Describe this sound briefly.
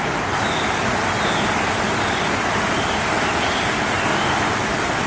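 Steady outdoor rushing noise, with a few faint, short high chirps scattered through it.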